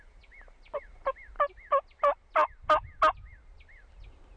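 A wingbone turkey call blown close by: a series of about eight hen yelps about a third of a second apart, each breaking from a higher to a lower note and growing louder through the run. A small bird chirps faintly and repeatedly behind it.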